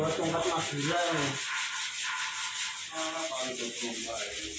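A paintbrush rubbing in strokes against an overhead steel beam. A man's voice comes in twice, loudest at the start and again around three seconds in.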